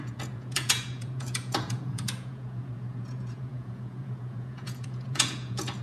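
Metallic clicks and clinks of a beam-type torque wrench and socket working a hitch bolt, in three short clusters, over a steady low hum.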